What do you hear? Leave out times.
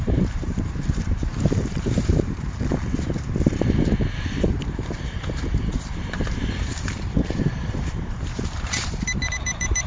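A handheld metal-detecting pinpointer is worked through loose soil, with irregular scraping and crackling and a low rumble.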